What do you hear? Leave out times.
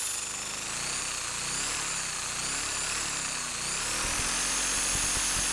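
LEGO Power Functions M motor spinning at high speed, driven by a LEGO vacuum engine and heard with the microphone right under it: a high whine that sounds like a supercharger, over a fast mechanical rattle.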